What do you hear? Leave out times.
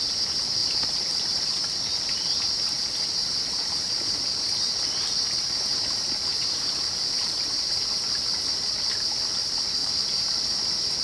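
Evening insect chorus: a steady, high-pitched chirring that never lets up.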